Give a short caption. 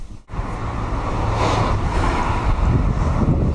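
Street ambience outdoors: wind buffeting the microphone over road traffic noise, a steady rumble and hiss.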